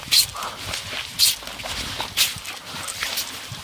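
Footsteps on a paved pavement, about one step a second, each a short sharp scuff. A brief laugh comes at the start.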